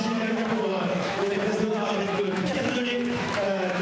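A man's voice talking continuously over steady background crowd noise.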